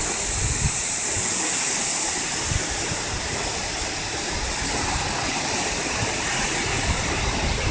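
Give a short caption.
Waterfall: a steady rush of water pouring over rock ledges into a pool.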